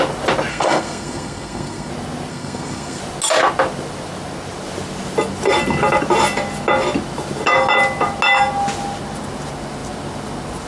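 Steel engine parts clinking and knocking against each other as the bare crankshaft and connecting rods are handled, in bursts of sharp strikes. Several of the later strikes ring briefly, like metal on metal.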